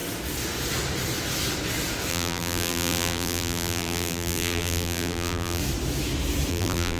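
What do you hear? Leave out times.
Steady rushing, rubbing noise that starts abruptly, with a faint even pulse through it: handling noise from the microphone of a handheld phone camera being rubbed as it is carried.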